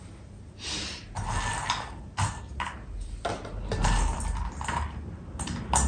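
Chopped walnut pieces clicking and rattling faintly against the bowls as they are sifted and picked through by hand, a scatter of irregular small clicks; the nuts are being checked for leftover bits of shell.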